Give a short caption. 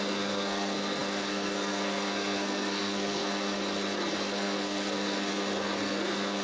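Electric motor driving the chain-driven spit of a homemade spit-roast grill, running with a steady hum. A few sharp clicks sound over it.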